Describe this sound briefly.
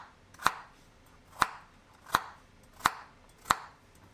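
Chef's knife slicing carrots into rounds on a bamboo cutting board.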